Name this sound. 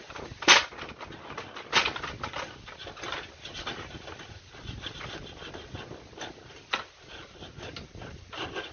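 screen installation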